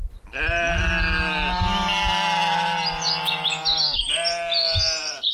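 Sheep bleating: one long call lasting several seconds, then a shorter second one, with bird chirps over the end.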